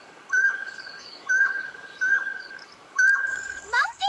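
Mountain quail calling: a loud, clear whistled note held at one pitch with a short downward drop at its end, repeated about once a second, four times. Faint high chirps of small birds sound behind it.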